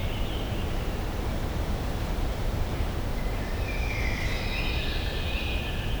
Vogelsang, ex Soviet base, Germany - derelict sports hall, outside ambience inside
wind, birds, aircraft crossing, heard inside sportshall through open windows
(SD702, MKH8020)